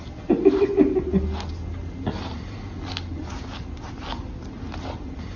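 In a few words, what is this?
laughter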